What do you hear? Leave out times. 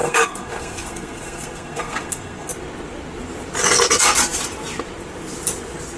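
Light metallic clinks and clatter as small items are handled on and against a stainless steel plate.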